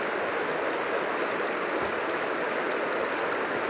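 River water rushing steadily over a shallow rocky rapid: an even, unbroken rush.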